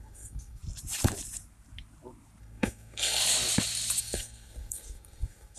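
A football struck with one hard kick, a single sharp thud about a second in, followed a couple of seconds later by a brief rustling noise and a few light knocks.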